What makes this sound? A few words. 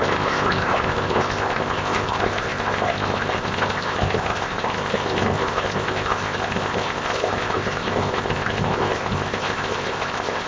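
stream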